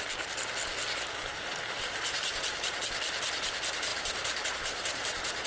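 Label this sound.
sauce simmering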